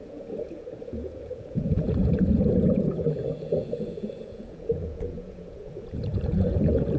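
Muffled underwater rushing of water around the camera housing, low in pitch, swelling twice.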